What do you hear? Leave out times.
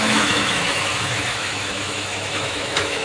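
00 gauge model train running on its track.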